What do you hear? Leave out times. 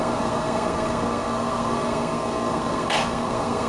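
Steady mechanical hum of an air conditioner.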